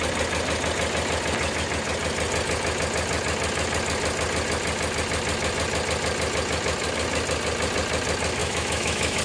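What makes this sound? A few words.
tractor engine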